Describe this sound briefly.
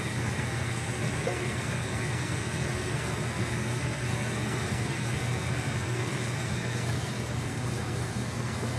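Steady low hum with a hiss of moving water from running aquarium equipment.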